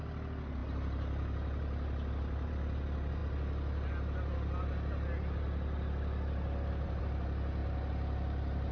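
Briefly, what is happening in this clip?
John Deere 5405 tractor's diesel engine running steadily, heard from the driver's seat.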